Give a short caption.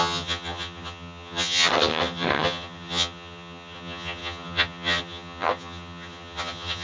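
Scattered clicks and light knocks of hand tools being handled on a thin wooden board: a tape measure and a spirit level set down and moved about.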